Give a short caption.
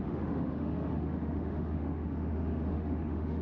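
Steady cabin noise of an Airbus A321 in flight: an even rush of airflow and engine noise with a constant low hum underneath, unchanging throughout.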